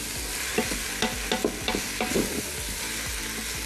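Wooden spoon stirring sliced steak, mushrooms and onions sautéing in a stainless steel Instant Pot inner pot: a steady sizzle under irregular sharp knocks and scrapes of the spoon against the pot, the sharpest between one and two seconds in.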